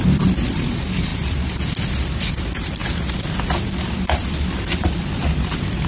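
Pink textured slime being kneaded by hand and pressed flat on a glass plate, giving soft, scattered sticky clicks and pops, with one louder pop about four seconds in.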